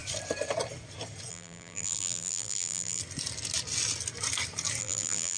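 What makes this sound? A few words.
plastic bag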